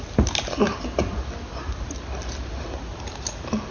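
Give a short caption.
Close-up chewing of a mouthful of mac and cheese topped with hot Cheetos: soft, quiet mouth noises with scattered small clicks.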